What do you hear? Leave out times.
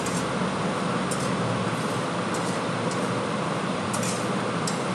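Bay leaves and dried red chillies frying in hot oil in a steel kadai: a steady sizzle with scattered small crackles as a spatula stirs, over a constant low hum.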